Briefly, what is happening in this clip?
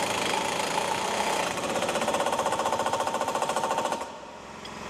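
Impact wrench hammering as it tightens the tow bar's mounting bolts. It runs in two long stretches.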